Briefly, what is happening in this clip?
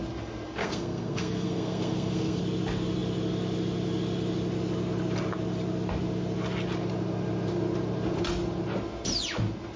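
Polar 115X guillotine paper cutter running.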